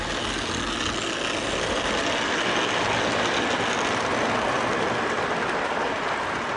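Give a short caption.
Prewar American Flyer O gauge tinplate trains rolling along T-rail track, with a steady rumble and rattle of metal wheels on rail.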